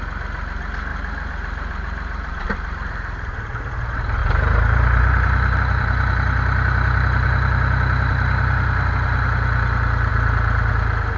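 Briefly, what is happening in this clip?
Zetor 5245 tractor's four-cylinder diesel engine running while driving, heard from inside the cab.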